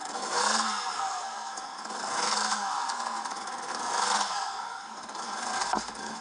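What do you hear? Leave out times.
Single-cylinder two-stroke KTM 300 EXC enduro engine running at low speed, blipped up in short bursts of revs several times as the bike picks its way over logs and branches. Several sharp knocks and clatters stand out among the engine sound.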